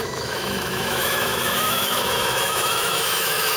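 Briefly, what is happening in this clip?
Electric motors and gearboxes of RC scale crawler trucks whining as they crawl over a rough dirt trail.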